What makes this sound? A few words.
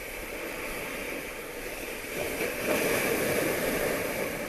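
ocean waves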